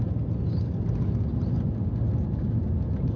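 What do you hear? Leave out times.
Airbus A320 touching down hard, heard from inside the cabin.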